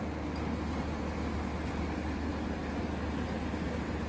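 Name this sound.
harvester engine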